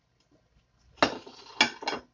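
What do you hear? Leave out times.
Ceramic plates and cutlery clinking and scraping as dishes are handled and set down. The clatter comes in two bunches of sharp knocks.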